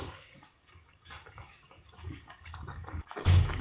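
Wooden spatula stirring bread slices in boiling milk in a steel pot: faint scrapes, clicks and bubbling. About three seconds in comes a sudden loud thump.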